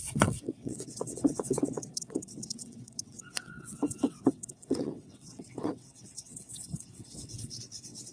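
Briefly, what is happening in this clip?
Wet abrasive stone rubbing back and forth over a steel axe head under dripping water: an irregular gritty scraping over a steady hiss.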